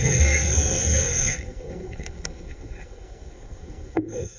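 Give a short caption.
A scuba diver breathing through a regulator underwater: long rumbling bursts of exhaled bubbles alternate with a short high hiss of each inhaled breath, about five breaths in all.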